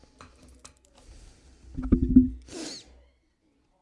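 Cinnamon sticks dropped into a pot: faint handling clicks, then a quick clatter of knocks with a short ring about two seconds in, followed by a brief rustle.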